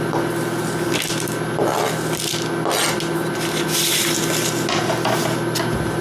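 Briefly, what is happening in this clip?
Chef's knife dicing jalapeño peppers on a plastic cutting board, with sharp knocks at an uneven pace.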